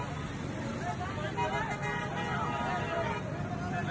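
A crowd of men shouting and clamouring over one another in a street scuffle, with louder raised voices in the middle.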